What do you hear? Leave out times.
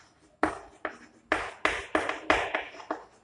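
Chalk writing on a chalkboard.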